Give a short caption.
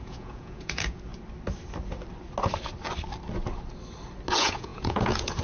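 Plastic shrink wrap on a trading-card box crinkling and tearing as hands work at it, in short irregular rustles.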